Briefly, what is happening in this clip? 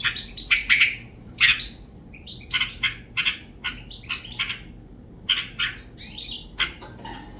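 A group of sparrows chirping, with many short chirps in quick runs and a few brief pauses.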